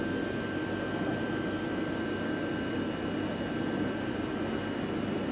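Steady industrial machinery noise: an even hum and hiss with a thin, steady high whine on top.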